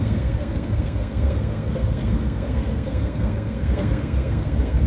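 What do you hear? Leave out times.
Motor yacht's inboard engine running at low speed, a steady low rumble as the boat creeps through a harbour.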